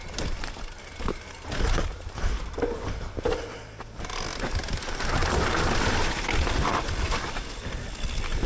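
Mountain bike descending a rough trail: tyres rolling over dirt and rock with irregular knocks and rattles from the bike, a louder rushing stretch around the middle.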